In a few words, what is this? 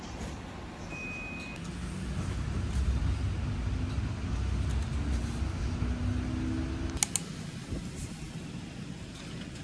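vehicle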